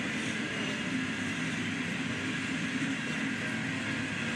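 A freight train's open-top Herzog cars rolling past, a steady rumble and rattle of wheels on the rails with no breaks or changes.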